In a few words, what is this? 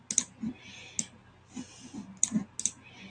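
computer keyboard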